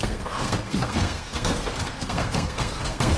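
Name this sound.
footsteps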